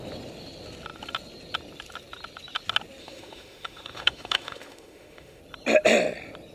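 Mountain bike riding over a gravel trail: irregular sharp clicks and rattles from the bike over a low rumble, then a short loud burst about five and a half seconds in.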